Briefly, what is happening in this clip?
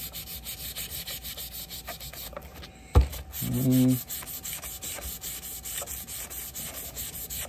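Fine sandpaper, wetted with Ballistol oil, rubbed rapidly back and forth by hand over the corroded brass bolster of a Schrade LB-5 Bear Hunter folding knife.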